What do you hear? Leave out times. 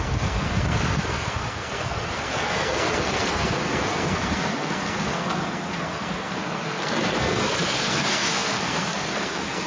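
Small waves washing in and draining back over black lava rocks at the shoreline, a continuous rush that swells and eases.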